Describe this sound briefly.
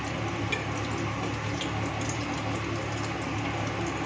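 Hot oil sizzling softly in a stainless-steel handi over a gas flame, with a slotted steel spoon scraping and clinking against the pan.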